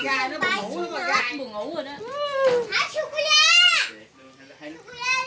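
Young children's voices chattering and calling out, with a long high-pitched cry that breaks off about three and a half seconds in.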